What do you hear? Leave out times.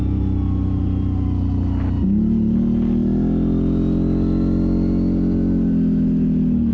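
CFMoto 1000 ATV's V-twin engine running under way, holding a steady note most of the time.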